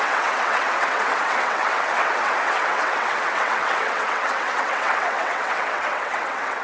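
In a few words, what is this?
applause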